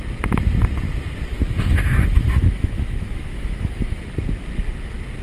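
Mountain stream running over rocks, with wind buffeting the microphone in a fluctuating low rumble. Two short hisses stand out, near the start and about two seconds in.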